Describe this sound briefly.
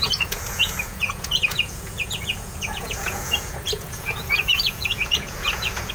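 Young Aseel chickens peeping and clucking in many short, high calls.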